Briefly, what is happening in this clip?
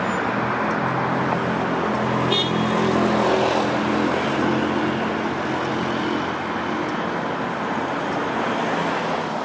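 Road traffic on a busy street, a steady wash of tyre and engine noise.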